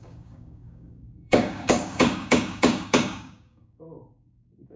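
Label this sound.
hammer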